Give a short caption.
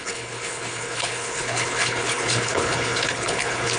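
Wooden spatula stirring and pressing napa cabbage leaves into boiling water in a stainless steel pot.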